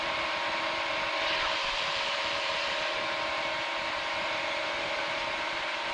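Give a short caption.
Aquila light aircraft's Rotax 912 four-cylinder engine and propeller running steadily at full takeoff power through liftoff and the first climb, heard inside the cockpit as an even, unbroken engine sound with a few steady tones.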